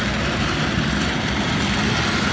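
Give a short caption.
Bachmann OO-gauge model of a Maunsell N class 2-6-0 locomotive with its coaches running along the layout track: a steady running noise of wheels and mechanism.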